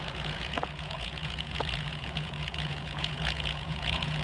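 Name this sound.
bicycle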